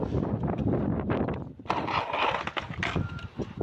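A wooden skateboard hits the concrete and scrapes along it with a sudden clatter about two seconds in, after a stretch of rumbling wind and movement noise, during an attempt at a 50-50 grind on a curb.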